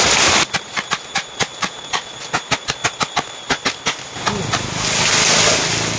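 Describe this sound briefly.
Machete chopping bamboo stems.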